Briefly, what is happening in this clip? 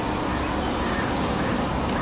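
Steady low background hum and noise, with a few faint clicks.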